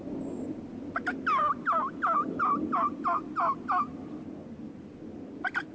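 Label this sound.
turkey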